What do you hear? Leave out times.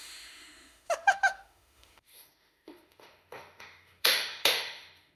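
A string of human farts.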